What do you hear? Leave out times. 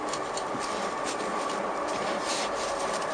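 Light clicks and scrapes of metal parts being handled as a scooter's rear wheel, spacers and brake caliper bracket are worked into place.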